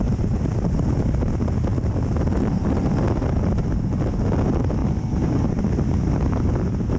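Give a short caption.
Motorcycle engine running at road speed, mostly buried under heavy wind buffeting on the camera microphone.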